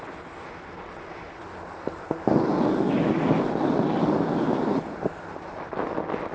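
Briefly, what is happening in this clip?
Fat bike tyres rolling through fairly deep snow, with wind rushing over the helmet-level camera microphone.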